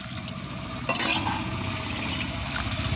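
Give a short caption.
Raw beef chunks being washed by hand in water in a steel bowl: water sloshing as the meat is squeezed and turned, with a few sharp clinks of metal against the bowl.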